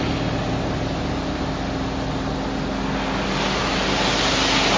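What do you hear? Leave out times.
Automatic car wash heard from inside the car: water jets and foam spraying against the windshield and body as a hiss over a low machinery hum.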